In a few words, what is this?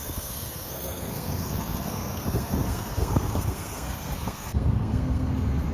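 airbrush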